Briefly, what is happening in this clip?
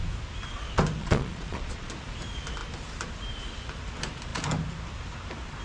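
About six short, sharp knocks and clunks at irregular intervals, over a steady low rumble.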